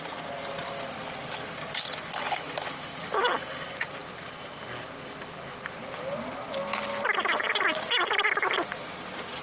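An animal calling: one short call about three and a half seconds in, then a louder run of calls near the end, with a few faint taps before them.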